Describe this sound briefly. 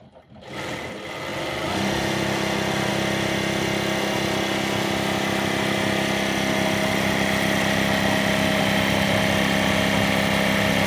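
Mauser Spezial ML8121-E01-BC industrial lockstitch sewing machine running to wind a bobbin on its bobbin winder.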